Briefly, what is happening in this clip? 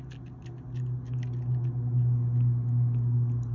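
Tabby kitten suckling milk from a small feeding bottle: a run of quick, small wet clicks and smacks from its mouth on the teat.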